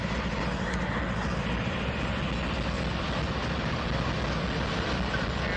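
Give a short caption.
Norfolk Southern GE diesel-electric locomotives passing close by.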